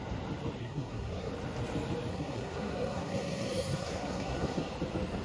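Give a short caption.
Seibu 40000 series electric train pulling out and accelerating, its motor whine rising in pitch over the steady rumble of the wheels.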